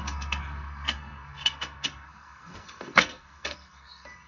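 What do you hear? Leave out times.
Irregular metallic clicks and knocks of a hand tool being worked on a hard-to-reach bolt in the car's front chassis.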